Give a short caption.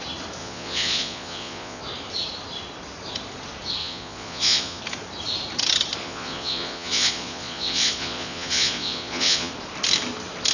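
Ratchet wrench clicking in short strokes as a tight spark plug, sprayed with WD-40, is worked out of a Toyota 2JZ engine.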